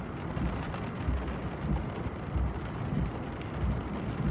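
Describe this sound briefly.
Steady hiss of rain falling on a car.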